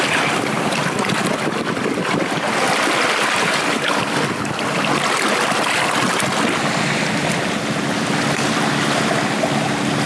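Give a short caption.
Shallow seawater washing and splashing at the shoreline, rising in several rushing swells, as a gutted stingray is rinsed by hand in the water.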